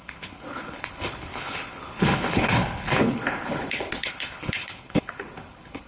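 Footsteps scuffing and crunching on a debris-strewn concrete floor, then about six sharp clicks in quick succession.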